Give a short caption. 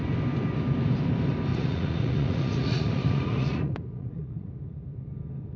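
Turboprop airliner's engines and propellers heard inside the cabin: a loud steady noise with a whine.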